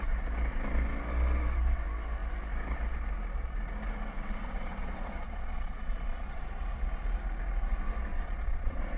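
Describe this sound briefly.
Two-stroke Suzuki RM125 dirt bike engine riding a forest trail, its pitch rising and falling as the throttle is opened and shut, with low wind rumble on the helmet microphone.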